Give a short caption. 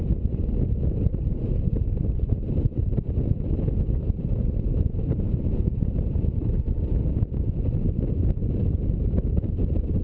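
Honda Gold Wing touring motorcycle riding along an open road: steady engine, road and wind noise.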